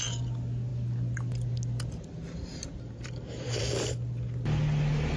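A metal spoon clicking against a ceramic bowl and scooping thick coconut-milk dessert with rice balls, with wet eating sounds, over a steady low hum. A louder steady noise comes in near the end.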